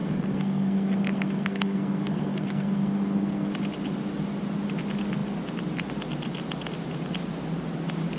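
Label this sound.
clicks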